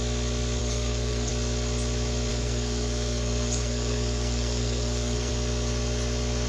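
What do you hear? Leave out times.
Steady low electrical hum made of several steady tones.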